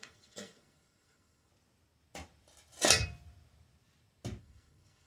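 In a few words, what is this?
metal clanking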